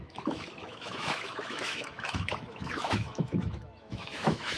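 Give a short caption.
Kayak being paddled through water: irregular splashes and sloshing from the paddle strokes.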